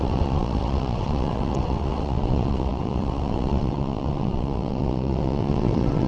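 Steady rush of wind noise from airflow buffeting the camera's microphone during paraglider flight, heavy and low-pitched.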